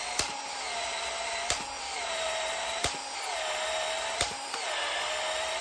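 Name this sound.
PEX expansion tool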